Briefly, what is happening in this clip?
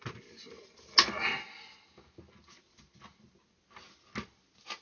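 Small metallic clicks and scrapes from a Smith & Wesson M&P15 AR-15 being worked by gloved hands as its takedown pin is pushed out of the receiver.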